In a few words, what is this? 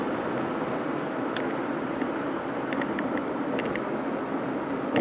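car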